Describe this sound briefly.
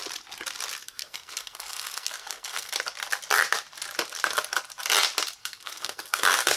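Plastic air-column cushion packaging crinkling and rustling as it is handled and pulled open, with a couple of dull knocks.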